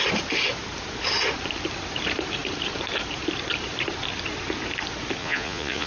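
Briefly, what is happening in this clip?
A person chewing a mouthful of creamy baked macaroni and cheese close to the microphone: many small, soft, wet mouth clicks and smacks, scattered irregularly.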